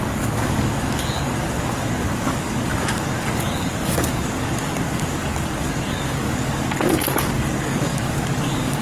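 Young Weimaraner and Vizsla puppies scuffling about in a barn pen, with a few faint short high squeaks and a brief burst of rapid scratching clicks about six and a half seconds in.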